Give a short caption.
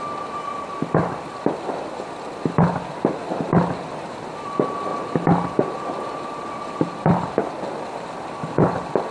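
Fireworks display: aerial shells bursting, a string of sharp bangs at irregular intervals, some coming in quick runs of two or three.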